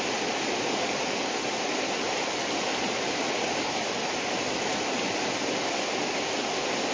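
Steady rushing noise, even in level, with no calls, knocks or other distinct sounds standing out.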